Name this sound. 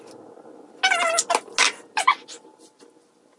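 cat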